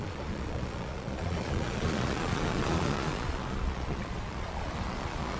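Ocean waves washing in as surf: a continuous wash that swells to its loudest about two and a half seconds in as a wave comes in, then eases back.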